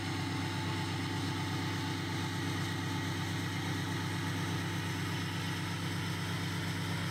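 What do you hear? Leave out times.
Diesel pickup truck engines idling steadily, with the sound changing abruptly several times as one clip follows another.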